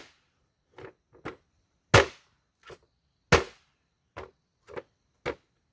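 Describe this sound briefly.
Machete chopping into a bamboo pole near its base.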